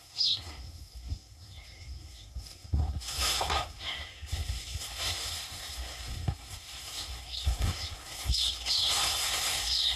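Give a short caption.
A plastic bag of bread and a cloth rustling and crinkling as they are handled.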